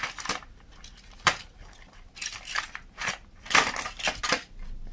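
Rubber piston seal in a car tyre inflator's small pump cylinder rubbing and hissing against the cylinder wall as the piston is worked by hand. It comes as about half a dozen short scraping strokes at uneven spacing.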